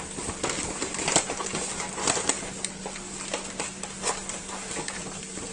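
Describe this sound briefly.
Dry baking ingredients being handled over a stainless steel mixing bowl.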